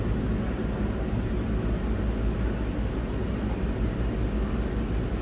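Steady low rumble and hiss of a resort tram running, heard from inside the car.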